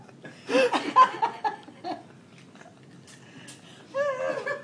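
An elderly woman laughing, in a loud burst about a second in and again near the end.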